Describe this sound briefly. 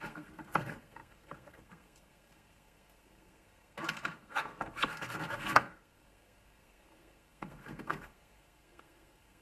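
Liquid poured from a plastic bottle onto rusty electric-cooker parts sitting in a plastic tray, splashing and dripping in a few spells.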